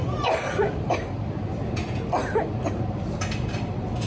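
A person coughing in short bursts: three about half a second in, then a louder pair a little past two seconds.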